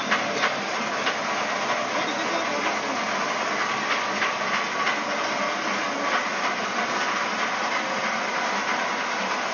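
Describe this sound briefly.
Large circular metal saw cutting through a thick round steel billet: a steady, loud hissing cutting noise with scattered sharp clicks.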